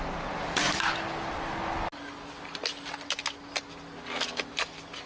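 Strong wind buffeting the microphone, with one sharp crack about a second in. After a sudden cut, a break-barrel spring-piston air rifle being cocked and loaded: a string of light metallic clicks over a faint steady hum.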